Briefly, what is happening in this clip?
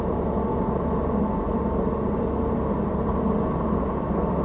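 Steady low rumble of road traffic on the elevated toll road overhead, with a faint droning hum and no sudden events.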